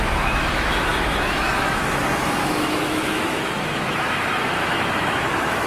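Diesel engines of large farm tractors running as the tractors drive past one after another at low speed, a steady engine drone that is loudest at the start and eases a little.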